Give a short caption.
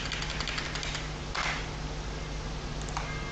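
Typing on a computer keyboard: faint, irregular keystroke clicks over a steady low hum.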